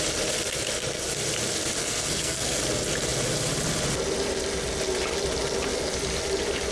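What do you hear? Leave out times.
Chopped tomatoes, green chillies and onions with bay leaves sizzling steadily in hot oil in a non-stick kadai while a spatula stirs them.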